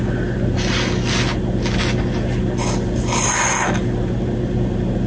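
Soft, faint rustling and scraping of stuffed fabric hearts and their yarn hanging strings being handled, with a slightly louder rustle about three seconds in, over a low steady hum.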